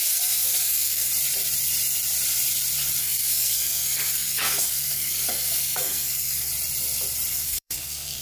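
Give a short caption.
Food sizzling and frying in hot oil in a pot while being stirred with a wooden spatula, over a steady low hum.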